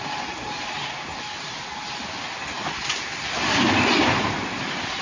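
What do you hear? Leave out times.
A superfast express's LHB passenger coaches pass close by at about 130 km/h: a steady rush of wheels on rails and air.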